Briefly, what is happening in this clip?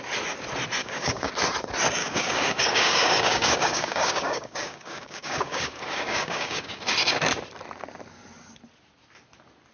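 Styrofoam packing peanuts and a foam packing sheet rubbing and rustling against each other and the cardboard as they are scooped and lifted out of a box.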